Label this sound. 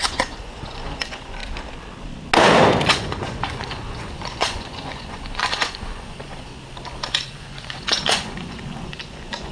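shotgun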